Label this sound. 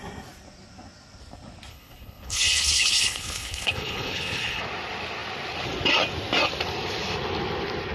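water tap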